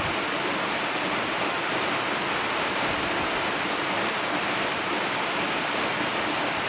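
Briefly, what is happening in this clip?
Waterfall pouring onto rocks: a steady, unbroken rush of falling water that does not change in level.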